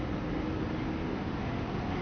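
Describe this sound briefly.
Steady city street traffic noise, a continuous low rumble of passing vehicles.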